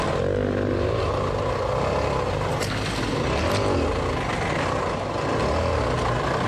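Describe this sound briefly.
Enduro dirt bike engine heard from the bike itself while riding a rocky trail, the engine note rising and falling with the throttle.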